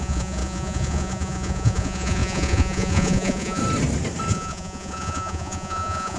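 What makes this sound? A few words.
bulldozer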